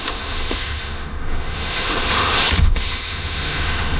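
Rear seat of a car being handled by hand. One sharp thump comes a little under three seconds in, with a softer click near the start, over a low steady hum in the cabin.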